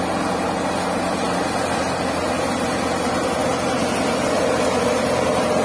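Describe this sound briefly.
Tractor-driven Santosh soybean thresher (haler) running at full speed while threshing soybean plants: a steady machine hum.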